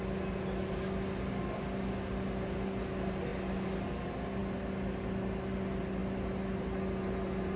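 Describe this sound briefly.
Mobile crane's diesel engine running steadily, a constant low hum with no change in speed.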